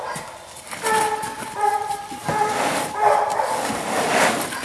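Coon hound whining from its dog crate: two drawn-out, steady-pitched whines of about a second each.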